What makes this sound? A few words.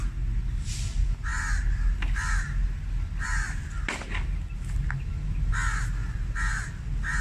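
crow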